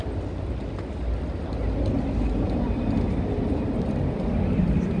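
City street ambience: a steady low rumble of traffic, with indistinct voices in the crowd growing busier after about two seconds.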